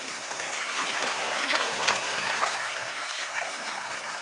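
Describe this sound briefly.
Water pouring in a steady stream into a shallow fish pond crowded with fish, trickling and splashing continuously.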